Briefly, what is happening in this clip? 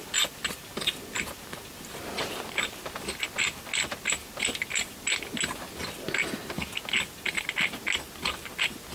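Steel forcing bolt of a Biltema tie rod end puller being screwed by hand through the puller's threaded body.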